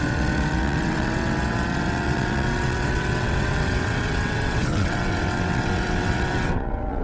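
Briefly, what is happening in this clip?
Supercharged LT4 V8 of a 2023 Camaro ZL1 breathing through a Corsa Xtreme+ cat-back exhaust, in a full-throttle pull in third gear, revs rising steadily.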